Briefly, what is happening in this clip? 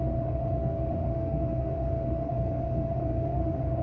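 Bus engine heard from inside the cabin while the bus stands.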